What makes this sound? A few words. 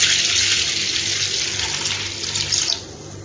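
pouring water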